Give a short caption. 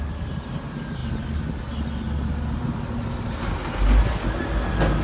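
A flatbed crane truck driving past close by.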